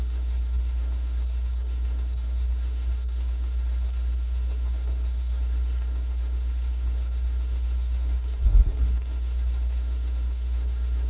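Steady low electrical hum with faint hiss, and one short louder sound about nine seconds in.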